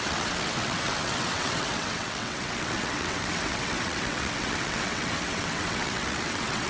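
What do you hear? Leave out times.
Rushing white water of mountain waterfalls and a cascading creek, running high with late snowmelt.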